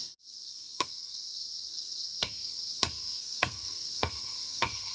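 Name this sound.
mallet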